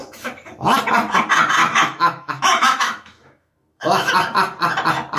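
Blue-and-gold macaw imitating human laughter: a long run of laughs, a short pause, then more laughing.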